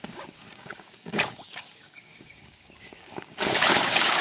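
A carp kicking free of a retainer sling in shallow water: loud splashing that breaks out nearly three and a half seconds in. Before it, quieter sloshing of the sling in the water and one short sharp sound about a second in.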